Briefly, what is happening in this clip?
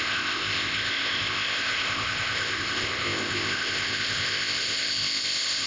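Small propeller aircraft taxiing, heard from beside its main landing gear.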